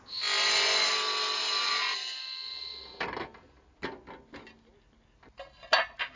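Wet stone saw with a diamond blade cutting through a clay roof tile for about two seconds, then dying away. This is followed by a series of sharp clacks as the cut tiles are handled and stacked.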